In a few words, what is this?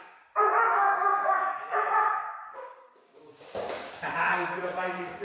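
dog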